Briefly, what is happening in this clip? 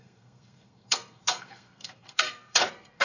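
Ratcheting torque wrench with a 7/8-inch deep-well socket tightening a brush-guard bolt toward 100 foot-pounds.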